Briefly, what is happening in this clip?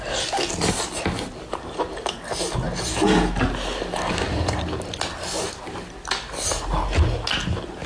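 Close-miked mukbang eating sounds: wet chewing, biting into chicken on the bone and lip smacks.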